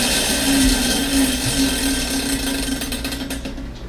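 Plastic spinner on a Bean Boozled canister lid, clicking rapidly as it spins, then slowing and stopping shortly before the end. The spin picks the flavour pair for the next jelly bean.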